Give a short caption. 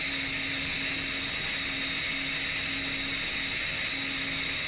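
Steady whir of a 10-inch FPV quadcopter's motors and propellers in cruising flight, a constant hum with a few high whining tones over a hiss.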